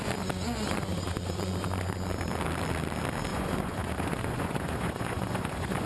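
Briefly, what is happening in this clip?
DJI Phantom quadcopter's motors and propellers running, heard loud and close from the camera on the drone itself. The hum wavers up and down in pitch as the motors keep changing speed.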